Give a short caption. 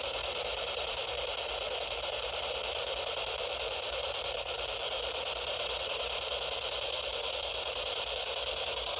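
SB-7 spirit box sweeping through radio stations, giving a steady hiss of radio static from its speaker.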